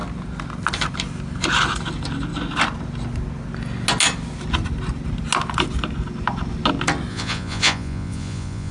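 Scattered sharp clicks and taps of a thin metal pick working at the snap-fit plastic case of a diesel-heater controller, with one louder click about three and a half seconds in. A steady low hum runs underneath.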